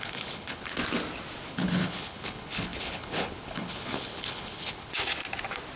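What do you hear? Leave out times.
Small clicks and taps from handling an Extrema Ratio BD4 Lucky folding knife and a precision screwdriver on a cutting mat during disassembly.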